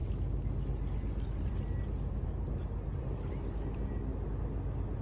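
Steady low drone of the car ferry Victoria of Wight's engines as it passes, with light water lapping over it.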